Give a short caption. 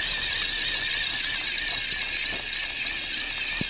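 Spinning reel on a feeder rod being wound in, a steady whirring of the reel and line as slack line is retrieved.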